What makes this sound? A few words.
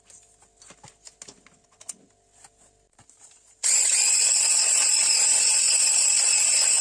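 hand mixer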